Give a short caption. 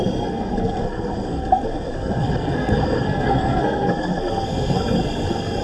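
Muffled underwater ambience picked up through a camera housing.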